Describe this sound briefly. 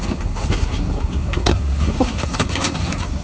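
People chewing and biting into croissant sandwiches, with scattered small rustles and clicks, over a steady low hum inside a car's cabin.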